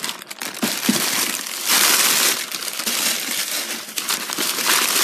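Crinkling of a polka-dot packaging bag being handled and squeezed in the hands, in irregular rustles with the loudest swells about two seconds in and near the end.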